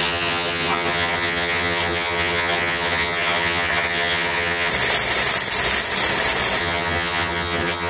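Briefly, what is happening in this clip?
Raw chicken pieces sizzling in a hot stainless steel pan.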